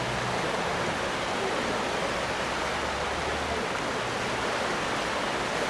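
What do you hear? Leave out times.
Steady rush of the flooded River Stour's fast-flowing floodwater, an even rushing noise.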